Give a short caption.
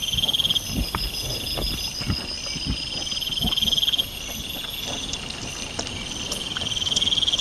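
Crickets chirping in a night forest.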